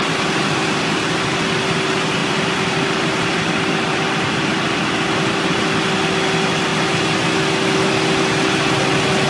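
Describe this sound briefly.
Engine-driven pumping equipment running at a steady pitch with a constant hum, pumping floodwater out of a flooded building.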